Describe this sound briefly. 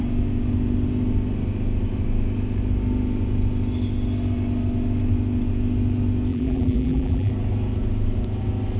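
Cabin noise of a Toyota car on the move: a steady low engine and road drone.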